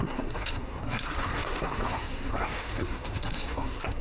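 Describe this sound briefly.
Close-miked eating sounds: biting and chewing braised, sauce-glazed meat on the bone, with wet, sticky tearing as the meat is pulled from the bone by hand. Irregular smacks and clicks, over a steady low hum.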